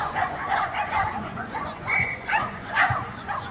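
A dog barking repeatedly in short, sharp barks and yips, with a brief steady whistle-like tone about halfway through.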